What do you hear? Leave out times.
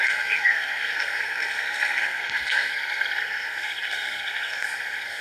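Outdoor rural ambience.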